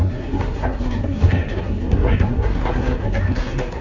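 Chest freezer rolling on small trolley wheels across a concrete floor: a steady low rumble with scattered knocks and rattles, easing off near the end as it stops at the doorway.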